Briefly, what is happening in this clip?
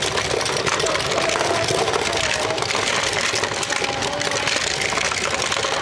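Battery-powered Tomica toy track set running, its motorized lift carrying die-cast toy cars up the plastic ramps with a continuous dense clatter of cars on plastic track.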